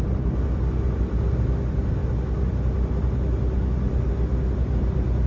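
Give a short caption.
Semi truck's engine and road noise droning steadily inside the cab while driving, a constant low hum with no change in pitch.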